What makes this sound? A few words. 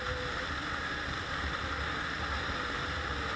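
scooter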